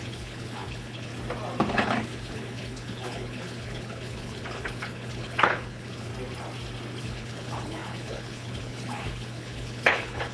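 Kitchen items being handled on a counter: a few separate knocks and clunks, the loudest near the end, over a steady low hum.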